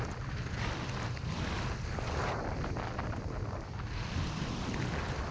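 Loud wind buffeting a GoPro microphone with the hiss of a snowboard sliding through deep powder, the hiss swelling and easing every second or so.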